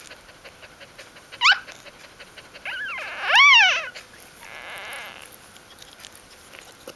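Newborn Bichon Frisé puppy squealing: a short rising squeal about one and a half seconds in, then a louder, longer cry that rises and falls in pitch about three and a half seconds in, followed by a softer rasping sound.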